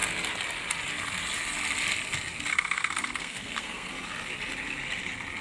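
Battery-powered Fisher-Price TrackMaster Hurricane toy engine running on plastic track: a steady motor and gear whir with the wheels rattling over the rails. A quick burst of rapid clicks comes about two and a half seconds in.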